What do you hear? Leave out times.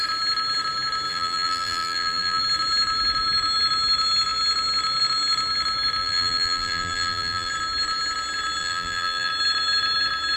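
Electric warning bell of a Russian level crossing ringing continuously with a rapid, steady ring while the barriers are down: the signal that a train is approaching.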